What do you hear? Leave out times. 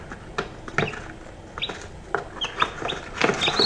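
A brood of day-old chicks peeping.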